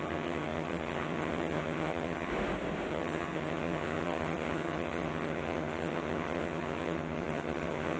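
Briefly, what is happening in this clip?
Waterfall rushing: a loud, steady roar of falling water.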